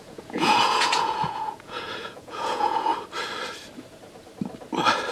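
A person breathing hard in a series of long, gasping breaths with short pauses between them.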